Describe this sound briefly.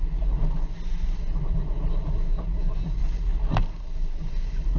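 A Sealegs 7.7 m amphibious boat running fast under outboard power, its engine drone mixed with the rush of wind and water past the hull.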